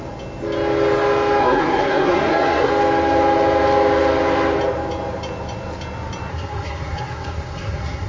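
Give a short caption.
Nathan K5HLL five-chime air horn on a CSX ES44AH locomotive sounding the grade-crossing signal as the train approaches: two long blasts, a short one and a long one.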